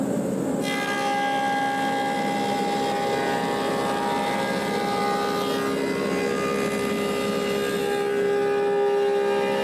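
Woodmaster 725 planer running as a spalted apple slab feeds through it: a steady mechanical whine of motor and cutterhead, with a higher, fuller whine joining about half a second in.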